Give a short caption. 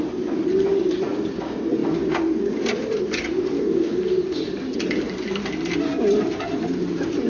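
Buchon Gaditano pouter pigeons cooing, many overlapping into a continuous low warbling chorus, with a few faint clicks.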